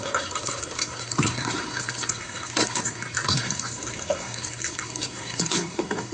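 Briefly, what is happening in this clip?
A metal cooking utensil clinks sharply and irregularly against metal cookware, over a soft wet sound of pancit noodles cooking in a wok with a little added water.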